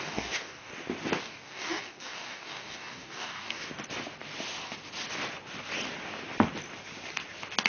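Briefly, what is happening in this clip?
Waterproof quilted nylon vest being handled: the fabric rustles and crinkles as it is folded and its lining and pockets are opened out.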